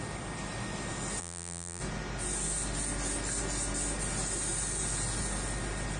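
Steady hiss over a low hum, with a brighter high-pitched hiss that comes in about a second in and stops at the end. A faint steady tone sounds in the middle for just over a second.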